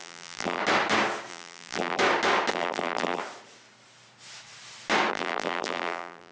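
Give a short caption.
A mallet tapping out a dent in a Citroën DS trunk lid.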